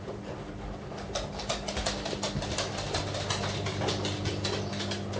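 Footsteps moving across a hard floor: a run of quick, irregular taps and clicks over a faint steady hum.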